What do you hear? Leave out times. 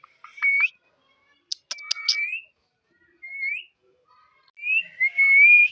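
Pet Indian ringneck parakeet whistling: a string of short rising whistles.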